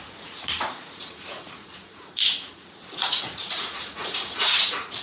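A golden retriever and a German shepherd crowding in to take treats from a hand. There is a sharp click a little under half a second in and a louder one about halfway through, then a run of short hissy noises.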